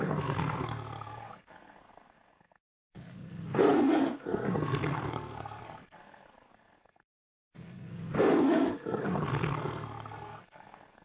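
Big-cat roar, the same recording played three times in a row: each starts loud and fades away over about three and a half seconds, with a short dead-silent gap between repeats.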